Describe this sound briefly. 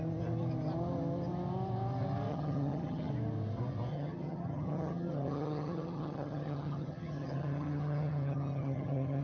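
Several small stock car engines (up to 1800 cc) racing together, revving up and dropping back as the cars accelerate and lift around the track, their pitches overlapping and rising and falling.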